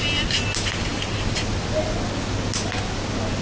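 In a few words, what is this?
earbud button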